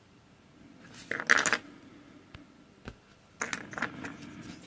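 Handling noises: two short bursts of scraping and clicking, about a second in and again near the middle, with a couple of single light ticks between them.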